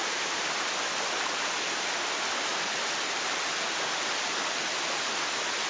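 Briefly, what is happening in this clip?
Waterfall on a mountain creek.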